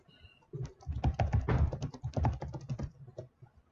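Typing on a computer keyboard: a quick run of keystrokes lasting about two seconds, starting just under a second in.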